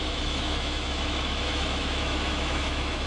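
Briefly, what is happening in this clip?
Embraer E190 jet's two GE CF34-10E turbofans running at taxi power as the airliner rolls slowly by: a loud, steady jet noise with a high whine on top.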